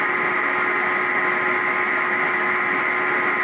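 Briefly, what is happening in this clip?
Steady electrical hum and hiss with several constant tones layered in, unchanging throughout, with no other events.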